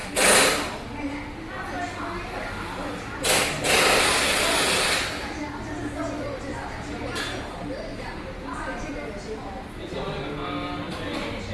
Zhongshan Rd., 羅東鎮中山里 - Motorcycle repair shop
Motorcycle repair shop